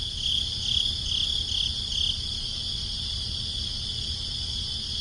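Crickets chirping in a steady pulsing rhythm, about two chirps a second, over a continuous high insect drone; the pulsing fades out about halfway in.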